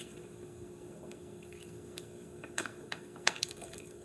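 A person drinking from a thin plastic water bottle: small swallowing clicks and the crackle of the plastic, sharper and more frequent in the second half.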